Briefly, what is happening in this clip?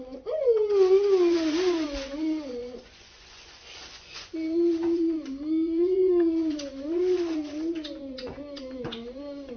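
A child humming a wandering tune in long held notes.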